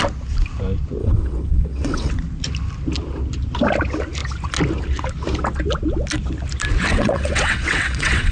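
Sounds aboard a small boat on the water: a steady low rumble with water lapping and sloshing, and scattered irregular knocks and clicks.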